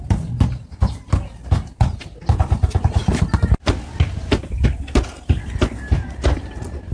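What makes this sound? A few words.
knocks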